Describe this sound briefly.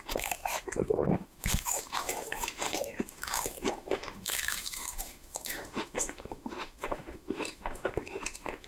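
Close-miked biting and chewing of a strawberry cream tart: the crisp pastry shell crunches and crackles irregularly between soft, wet chewing of the cream.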